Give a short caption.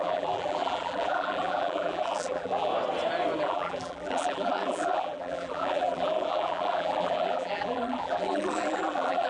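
Many voices shouting and chanting together in a steady, loud din with no pauses: a formation of Marine recruits calling running cadence.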